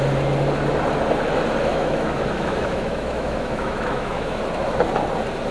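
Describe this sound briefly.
A car engine accelerating.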